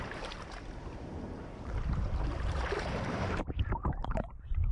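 Shallow surf water washing and splashing around the microphone at the water's surface. About three and a half seconds in, the sound turns suddenly muffled as the microphone goes underwater, leaving a low underwater rumble with gurgling and bubble pops.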